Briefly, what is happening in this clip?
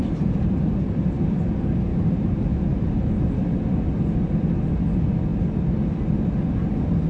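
Airbus A320-200 heard from inside the passenger cabin: a steady, even low rumble of engines and airflow, unchanging in level, with a few faint ticks.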